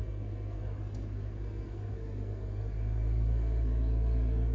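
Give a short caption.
Suzuki Jimny JB74's 1.5-litre four-cylinder engine and tyres under way: a steady low rumble of engine and road noise.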